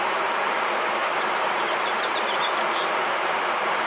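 Steady faint hiss of background noise, with a few faint, short high chirps about two seconds in.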